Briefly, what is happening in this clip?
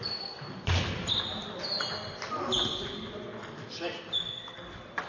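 Table tennis balls being struck by rackets and bouncing on tables in irregular rallies: a steady patter of sharp clicks and high pings, with a few heavier thumps.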